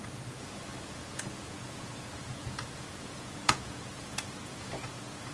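A few faint, sharp clicks and ticks of a small hand tool against the MacBook Pro logic board and its microphone connector while the tape over the connector is picked off. The loudest click comes just under 3.5 seconds in.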